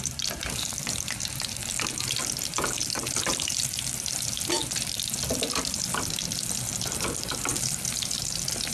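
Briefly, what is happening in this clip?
Fish-paste cake frying in hot oil in a steel wok.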